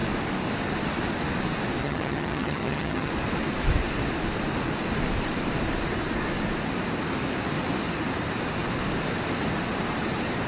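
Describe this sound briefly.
Steady rush of a river's rapids and waterfall, an even roar of water.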